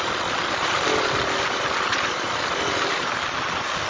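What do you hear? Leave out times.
Motorcycle engine running while riding, with wind rushing over the microphone.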